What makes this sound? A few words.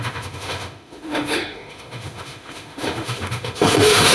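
pouring water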